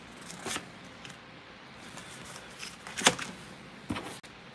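Trading cards being handled and set down on a desk mat: a few soft taps and rustles, the loudest about three seconds in.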